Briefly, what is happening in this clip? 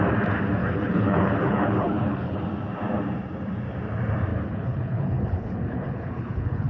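Jet engine roar from an Airbus A321's twin CFM56-5B turbofans as the airliner passes low overhead.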